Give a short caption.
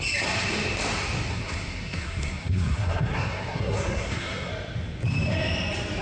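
Badminton play in a large indoor hall: sharp, irregular knocks of rackets striking shuttlecocks, mixed with thuds of players' footwork on the court.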